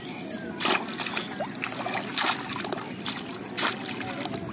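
Bamboo polo fish trap being plunged into shallow, weedy water, three sharp splashes about a second and a half apart.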